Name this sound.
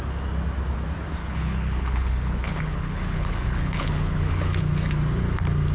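car engine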